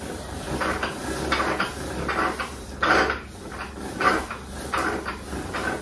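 O-Cedar spin mop being wrung in its bucket by pumping the foot pedal, which spins the mop head in the plastic wringer basket: a whirring, clacking rattle that comes in strokes about once a second, the last near the end the loudest.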